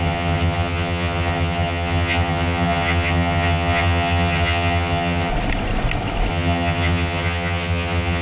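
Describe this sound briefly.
Kite buggy rolling over firm beach sand: a steady rush and rumble of wheels and wind on the camera microphone.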